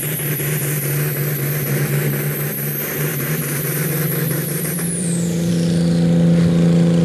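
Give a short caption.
International Harvester Pro Farm pulling tractor's turbocharged diesel running at full throttle under load, its turbo whistle wavering and climbing slowly higher.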